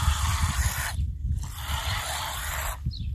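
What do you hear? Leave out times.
Hand-milking.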